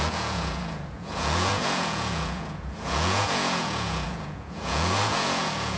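Car engine revving hard over and over, a rev roughly every two seconds, each one sweeping up and down in pitch.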